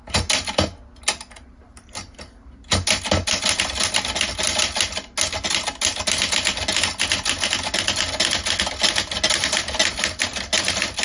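Everest K2 portable manual typewriter, a Jolson-badged model, being typed on. A few separate key strikes come in the first second and a half. From about three seconds in there is fast, continuous typing, several typebar strikes a second.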